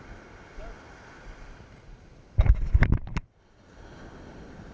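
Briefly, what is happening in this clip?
Ocean surf washing on a sandy beach, with wind.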